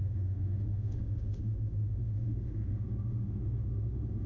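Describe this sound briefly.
Steady low rumble of a car driving at around 20 to 25 mph, engine and road noise heard from inside the cabin.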